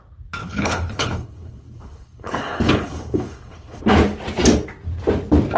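Tongue-and-groove pliers handled on copper pipe fittings: a series of sharp metallic clicks and knocks, the loudest a little past four seconds in and several more close together near the end.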